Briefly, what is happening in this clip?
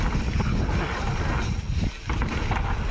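Mountain bike descending a dirt trail: wind on the rider's camera microphone and tyres rumbling over the ground, with the rattle and clicks of the bike.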